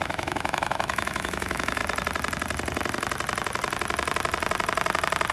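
Dematron DM-1280 computer-controlled industrial sewing machine, with servo direct-drive motors, stitching steadily through a padded upholstery panel: a rapid, even chatter of needle strokes with no pauses.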